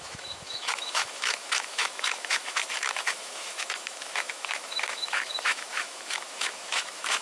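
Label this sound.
bark scraping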